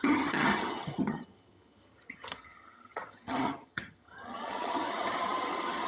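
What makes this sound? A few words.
robot vacuum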